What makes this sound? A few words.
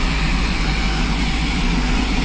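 piling rig engine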